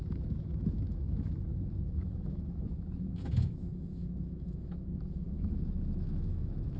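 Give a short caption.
Car driving, heard from inside the cabin: a steady low rumble of road and engine noise, with one sharper knock late on.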